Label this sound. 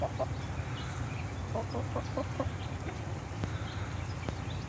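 chicken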